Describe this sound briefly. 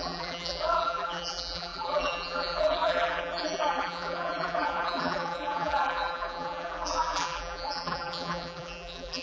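Basketball game in a gym: a ball bouncing on the hardwood floor and sharp short impacts, under shouting and chatter from players, coaches and spectators, echoing in the large hall.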